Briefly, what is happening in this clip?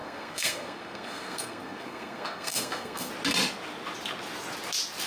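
Scattered light knocks and clinks of kitchen utensils and dishes set down on a counter, about ten in all, the last two with a short metallic ring.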